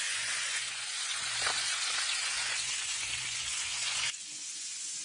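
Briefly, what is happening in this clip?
Steak searing in a cast-iron grill pan, a steady sizzle in hot fat.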